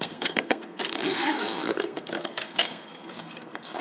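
Zipper being run around a nylon carrying case to open it, a rasping stretch about a second in, with fabric rustling and a few sharp clicks as the case is handled and flipped open.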